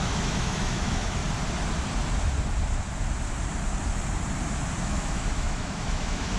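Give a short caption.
A mountain creek cascading over rocks: a steady rush of white water, with wind buffeting the microphone in uneven low rumbles.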